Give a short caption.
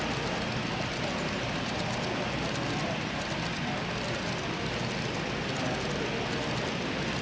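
A model freight train of coal hopper cars rolling steadily past on its track, under the steady murmur of a crowd talking in a large exhibition hall.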